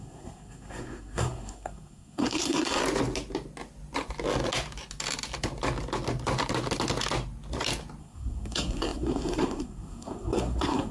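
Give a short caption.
Cardboard toy boxes with clear plastic windows being handled and shuffled, making crinkling, rustling and clicking sounds in irregular bursts with short quiet gaps between them.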